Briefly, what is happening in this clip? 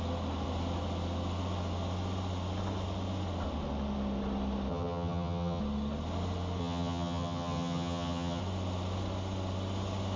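Articulated dump truck's diesel engine running steadily with a deep, even drone as the truck travels empty.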